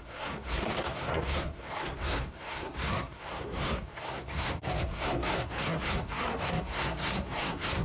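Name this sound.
hand saw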